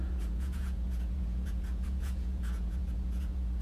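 Sharpie felt-tip marker scratching across paper in a quick run of short strokes as an equation is written out, over a steady low hum.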